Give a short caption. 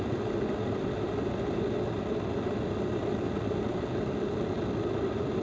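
Aizhufu glass electric kettle heating water before the boil: a steady rushing rumble of bubbles forming and collapsing on the hot base.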